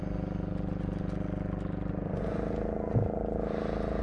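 Fishing boat's engine running steadily with a fast, even throb, and a single low thump about three seconds in.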